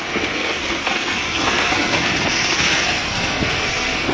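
Steady rushing scrape of skis and a snowboard sliding over hard, tracked snow, mixed with wind on the microphone.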